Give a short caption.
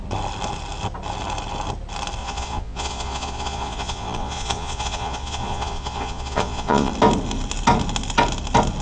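Electric arc welding on a steel engine stand.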